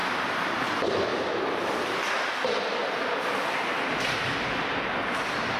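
Ice hockey play on a rink: a steady scraping hiss of skates on the ice, broken by a handful of sharp clacks of sticks and puck.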